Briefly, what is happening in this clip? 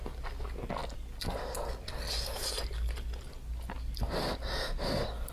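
A person slurping noodles off chopsticks and chewing them close to the microphone: repeated short slurps with wet chewing between them.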